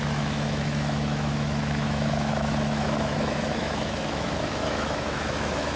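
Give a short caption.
Medical helicopter taking off: its rotor blades beat rapidly over a steady engine drone.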